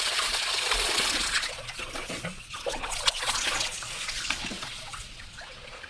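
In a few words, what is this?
water pouring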